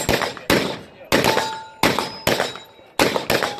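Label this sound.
handgun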